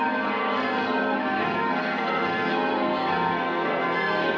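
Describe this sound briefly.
A ring of ten church bells swinging on their wheels and ringing one after another, close up in the bell chamber. The strikes overlap into a loud, continuous, steady peal.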